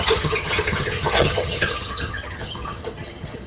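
Coconut water draining out of a hole in an upturned young coconut, trickling through a strainer into a Vitamix blender jar; the flow slowly thins and grows fainter.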